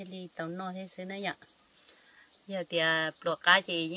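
A woman talking in short phrases, with a pause of about a second in the middle.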